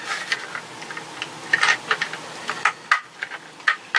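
Hard plastic suitcase wheel bracket and small metal parts being handled: irregular light clicks and clacks, with a few sharper ones in the second half.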